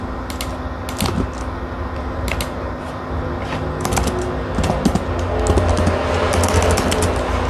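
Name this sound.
keyboard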